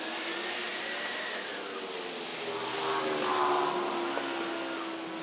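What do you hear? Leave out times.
A motor vehicle engine running.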